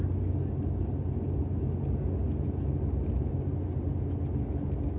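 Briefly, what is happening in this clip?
Cabin noise of an ATR 72-600 twin turboprop during its landing roll: a steady low rumble from the propeller engines and the wheels on the runway.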